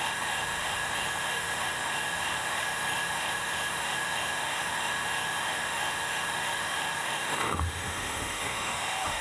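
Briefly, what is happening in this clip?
Cordless drill motor running as the bit bores a hole through a ceramic tile in low gear.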